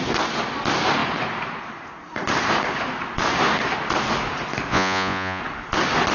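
Fireworks going off: a string of sharp bangs, about one a second, each trailing off into a fading crackling hiss.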